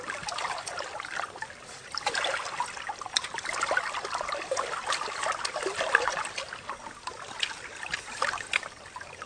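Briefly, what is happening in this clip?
Shallow river water trickling and lapping, swelling and easing, with many scattered short clicks through it.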